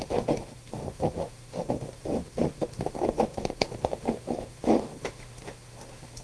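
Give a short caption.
Jumbo jet-black pencil scratching over a painted canvas in quick, irregular strokes and taps.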